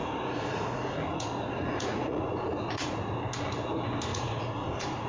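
Light clicks and taps of small plastic and metal parts of an Axial Capra RC crawler's rear axle being handled and fitted together by hand. There are several short clicks, the sharpest about three seconds in, over a faint steady hum.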